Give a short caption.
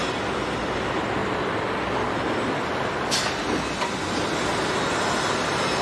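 Construction site ambience: a steady rumble of machinery with scattered metallic clanks and knocks.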